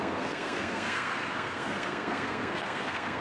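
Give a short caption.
Ice hockey play: skate blades scraping the ice under a steady hiss.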